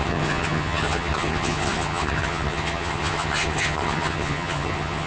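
Packaging being handled: a small cardboard box insert and a sealed plastic bag of small fittings, giving faint rustling with a few scattered light crinkles and clicks.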